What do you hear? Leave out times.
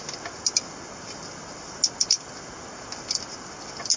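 Metal-handled balisong (butterfly knife) being flipped.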